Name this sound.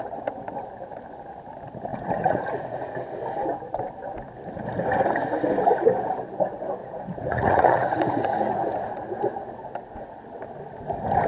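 scuba regulator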